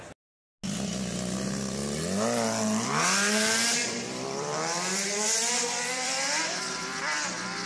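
Sport motorcycle engine accelerating hard away, its pitch climbing in several steps as it goes up through the gears. It is loudest about two and a half to three and a half seconds in.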